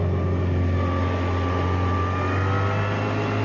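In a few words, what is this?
outboard motor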